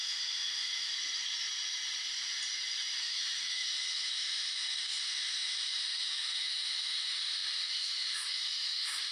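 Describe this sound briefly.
Recorded steam-locomotive hiss from the sound decoder of a Hornby 00 gauge GWR 28xx 2-8-0 model, played through a small speaker: a steady hiss.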